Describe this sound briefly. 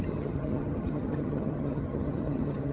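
Steady low rumble of a parked car's running engine heard inside the cabin, with a few soft clicks from handling the food containers.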